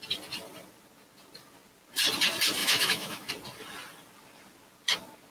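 Paintbrush rubbing and scrubbing, on canvas and on a paint palette. Faint scratching at first, then a louder run of quick scrubbing strokes about two seconds in, and a single sharp click near the end.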